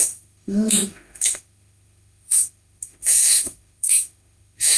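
A person's mouth sounds while her mouth burns from a hot, spicy sauce: sharp lip and tongue smacks, and hissing breaths drawn in through the teeth, with a short voiced grunt about half a second in.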